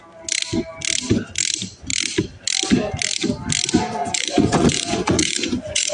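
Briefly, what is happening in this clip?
Hand ratchet clicking in quick, irregular runs as it turns bolts on a power steering box.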